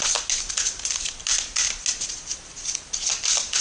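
A deck of oracle cards being shuffled in the hands: a quiet, irregular run of light card clicks and flicks.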